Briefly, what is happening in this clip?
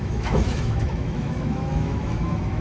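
A Nagasaki Electric Tramway streetcar running on its rails: a steady low rumble from the wheels and running gear.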